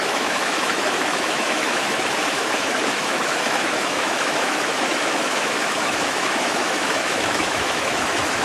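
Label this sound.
stream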